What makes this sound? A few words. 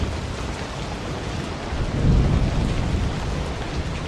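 thunderstorm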